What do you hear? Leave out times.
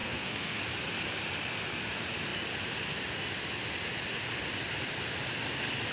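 Heavy flow of water spilling over the rim of a concrete reservoir and falling in a sheet onto rocks below: a steady, loud rush of splashing water.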